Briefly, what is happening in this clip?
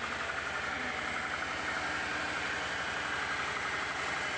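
Subaru EJ25 flat-four engine idling steadily on its first run after being swapped into a WRX, while its cooling system is bled of air.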